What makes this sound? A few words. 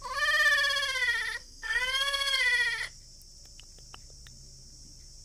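monkey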